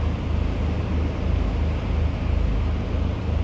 under the east cliff ... incoming tide ... lavalier mics clipped to bag ... bird calls from ... fulmar ... herring gull ... rock pipit ... the school party wander back ... all sorts of background noise ...
17 May, ~11:00